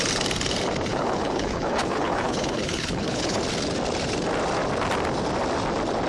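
Racing lawn mowers' small engines running loud and steady around the dirt track, a dense unbroken engine noise.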